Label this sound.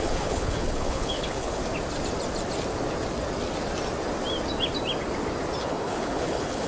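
wind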